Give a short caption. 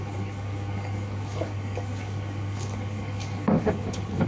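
Close-up eating by hand: faint chewing, lip-smacking and finger-licking mouth sounds with small ticks, over a steady low hum.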